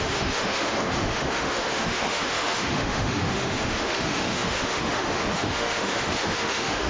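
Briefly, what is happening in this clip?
Loud, harsh noise like blaring static, even and without any pitch or beat.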